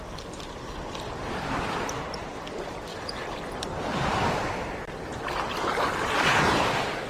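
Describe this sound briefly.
Water rushing and splashing along the hull of a fast-moving boat, with wind buffeting the microphone.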